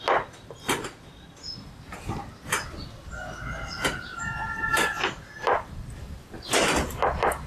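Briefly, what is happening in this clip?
Hands folding a gauze-wrapped herbal leaf poultice and pressing it on a metal tray: scattered light clicks and knocks of the tray and hands against the table, with cloth handling.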